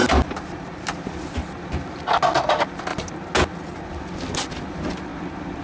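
Kitchen items being handled and set down around a stainless-steel sink and drainer: a loud knock at the start, a short rattling clatter about two and a half seconds in, a single sharp knock a second later, and a brief hiss near the end.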